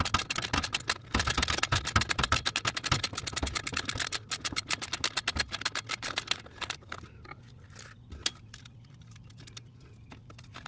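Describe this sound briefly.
Socket ratchet clicking in quick runs as the exhaust flange bolts are tightened.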